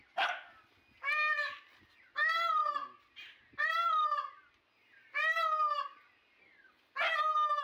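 A peafowl calling loudly: five drawn-out calls, each rising and falling, about a second and a half apart, with a shorter, rougher cry just before the first.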